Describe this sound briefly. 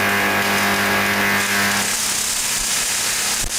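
A high-voltage arc, drawn at about 100 kV from a 600 kV test transformer, burning in air with a loud buzzing hiss over a steady mains hum.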